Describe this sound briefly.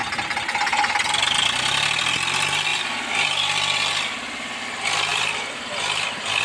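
Eicher 548 tractor's diesel engine running hard under load while the tractor is stuck in deep mud.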